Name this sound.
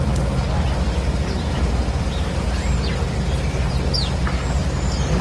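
birds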